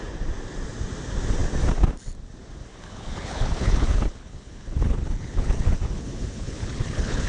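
Ocean surf breaking and washing up the beach, with wind buffeting the microphone in gusts; it drops away briefly twice.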